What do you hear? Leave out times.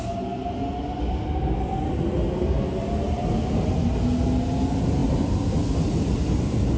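Keikyu 1500-series electric train pulling away from a station.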